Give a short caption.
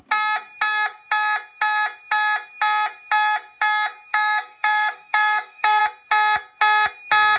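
A fire alarm pull station clicks as it is pulled.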